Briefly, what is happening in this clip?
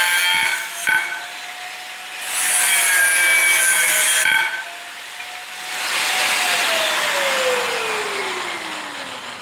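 Hand-held electric power cutter running, its wheel grinding through metal railing tube in several long cutting passes with a harsh, hissing rasp over a steady motor whine.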